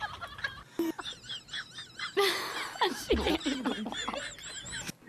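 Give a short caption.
People laughing: high-pitched snickers and giggles, with a few words mixed in.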